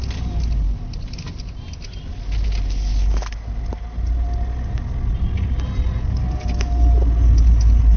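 Road and engine rumble of a moving car heard from inside the cabin, a steady low drone that swells louder twice, with light rattles.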